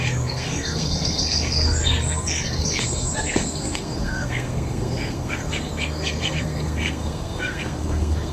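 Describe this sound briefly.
Birds chirping: many short high calls throughout, with brief higher trilled phrases several times, over a low steady rumble.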